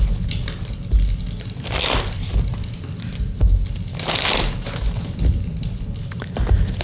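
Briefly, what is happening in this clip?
A deck of oracle cards being shuffled by hand.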